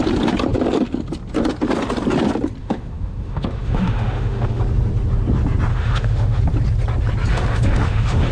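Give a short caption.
Hunting hounds panting in a truck-bed dog box, winded after running and fighting a coyote, over a steady low hum.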